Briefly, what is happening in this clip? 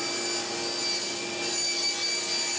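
Table saw running with a steady whine while its blade cuts through plywood.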